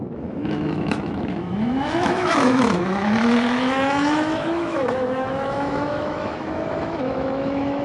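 A car accelerating hard down a drag strip: the engine revs climb, drop at each of three quick upshifts and climb again. The sound cuts off suddenly near the end, leaving wind noise on the microphone.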